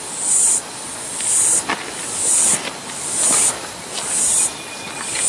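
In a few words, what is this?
insects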